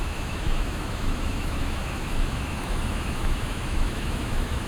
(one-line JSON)
{"title": "桃米巷, 桃米里, Puli Township - Walking on the road", "date": "2015-09-03 21:11:00", "description": "Walking on the road, Frogs chirping, Insects called, Traffic Sound", "latitude": "23.94", "longitude": "120.93", "altitude": "466", "timezone": "Asia/Taipei"}